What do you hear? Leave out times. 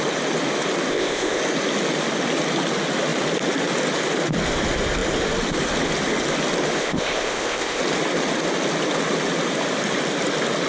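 River water rushing steadily over a shallow rocky riffle, with a handful of short sharp knocks on top.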